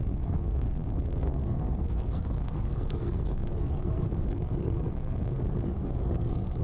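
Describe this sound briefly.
Steady low road and engine rumble inside a moving vehicle's cabin, running at an even level.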